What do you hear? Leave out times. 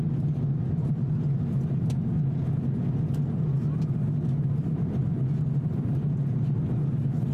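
Steady cabin drone inside an Airbus A350-900 in flight: engine and airflow noise with a strong low hum, unchanging throughout.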